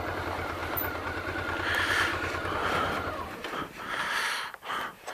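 Motorcycle engine idling with a steady low pulse, then it stops a little under three and a half seconds in, leaving only uneven rustling noise.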